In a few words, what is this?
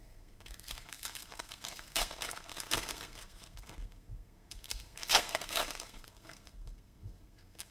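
card pack wrapper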